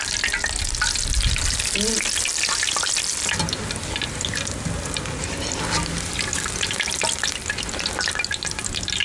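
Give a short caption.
Egg-coated eggplant slices deep-frying in hot oil in an aluminium karahi.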